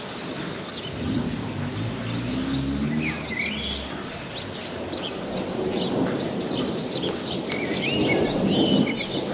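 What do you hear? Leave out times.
Small birds chirping over a steady hiss of rain on the street.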